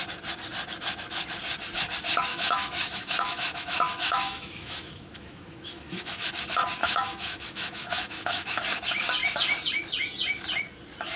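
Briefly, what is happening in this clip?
Peeled apple rubbed back and forth on a flat stainless steel hand grater over a steel bowl: a continuous rasping of quick strokes, with brief metallic clinks now and then.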